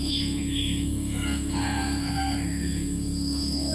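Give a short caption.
Chickens giving short clucks and chirping calls again and again while pecking at scattered grain, over a steady high-pitched background drone.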